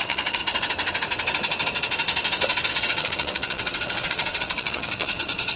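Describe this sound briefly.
Roundhouse Jack 0-4-0 live steam garden railway locomotive running with its train, a fast, even mechanical beat.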